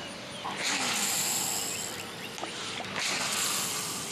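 Two quick swishes of a fishing rod being cast, about a second in and again past the three-second mark, each followed by a short hiss of line running off a baitcasting reel.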